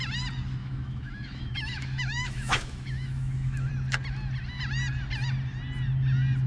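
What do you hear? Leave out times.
A flock of waterbirds calling over and over in bursts of short, arched honking cries, over a steady low hum.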